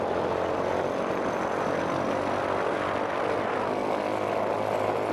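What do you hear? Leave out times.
Small motorcycle engine pulling up a steep hill under load.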